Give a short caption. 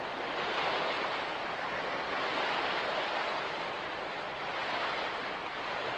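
Small wind-driven waves lapping at the shore of a shallow salt lake.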